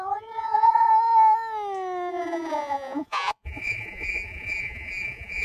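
A cat's long drawn-out meow, about three seconds long, rising slightly and then sliding down in pitch. After a brief break comes a steady high-pitched chirping that pulses about twice a second.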